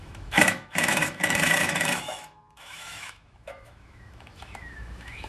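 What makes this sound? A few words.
cordless driver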